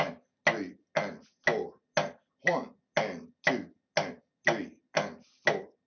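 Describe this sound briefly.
Drumstick strokes tapping out a 4/4 eighth-note reading exercise at 60 bpm.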